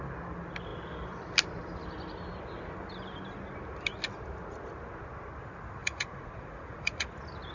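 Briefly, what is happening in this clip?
Sharp plastic clicks of a LEGO blowback pistol's trigger and slide being worked, about twenty in all, many in quick pairs.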